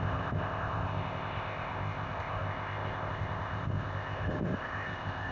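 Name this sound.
jet airliner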